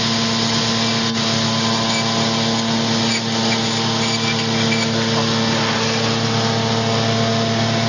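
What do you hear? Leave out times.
New Holland forage harvester cutting and chipping willow coppice: a steady engine drone under a broad rushing noise of the machine at work.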